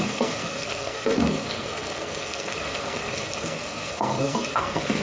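Sliced onions sizzling in hot oil in an aluminium pressure cooker as they are browned, stirred with a wooden spatula that scrapes and knocks against the pot a few times.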